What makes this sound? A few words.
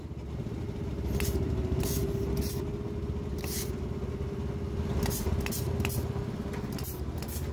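pruning shears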